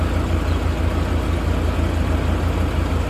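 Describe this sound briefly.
Heavy farm diesel engine idling steadily with an even low pulse.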